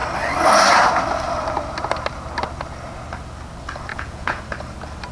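Brushless-powered 4x4 RC truck launching away on full throttle across concrete: a short loud burst of motor and tyre noise about a second in, fading as it drives off.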